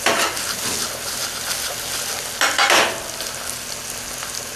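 Diced onions caramelizing in hot oil, sizzling steadily in a heavy-bottomed stainless steel sauté pan while a wooden spoon stirs and scrapes them. There is a sharper scrape just after the start and two more close together about three seconds in.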